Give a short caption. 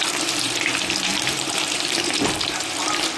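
Rice-and-flour batter fritters deep-frying in hot oil: a steady sizzle full of small crackles and pops.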